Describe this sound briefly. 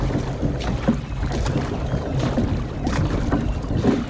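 Sprint kayak being paddled with a wing paddle: repeated splashes of the blades entering and leaving the water and water rushing past the hull, under steady wind buffeting on the deck-mounted camera's microphone.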